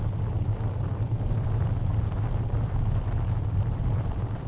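Steady low rumble of a bicycle rolling over a rutted, muddy dirt path, picked up by a camera mounted on the bike, with a faint steady high whine on top.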